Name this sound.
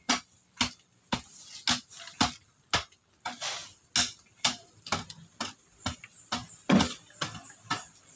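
hoe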